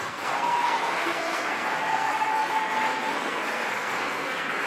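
Audience applauding with steady clapping that starts about half a second in.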